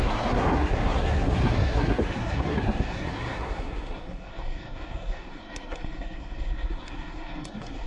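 Wind buffeting the microphone as the mountain bike rides along a paved road. About three and a half seconds in it gives way to quieter tyre noise on a dirt trail, with a few light clicks.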